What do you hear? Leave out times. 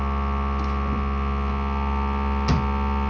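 FoodSaver vacuum sealer's pump running with a steady hum, drawing air from a bag that was cut too short, so it is not sealing.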